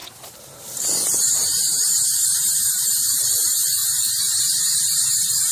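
Fishing reel being cranked steadily to wind in kite line: a loud, continuous high whir that starts about half a second in, with a fast fine ticking underneath.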